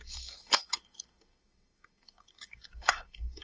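A few faint, sharp clicks, about four in all, with a brief soft hiss near the start and some low thumps.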